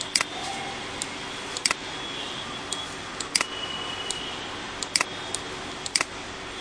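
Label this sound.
computer mouse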